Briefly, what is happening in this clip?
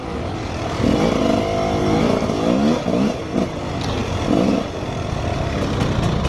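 Enduro motorcycle engine heard from on the bike, revving up and down over and over as the throttle is worked along a twisty forest trail, with rattling from the bike.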